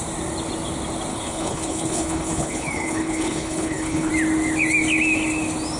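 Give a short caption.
Garden rake scraping through loose soil.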